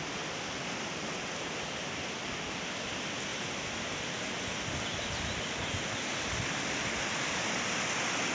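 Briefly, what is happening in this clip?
Fast, swollen river rushing over stones, a steady roar of running water that grows louder.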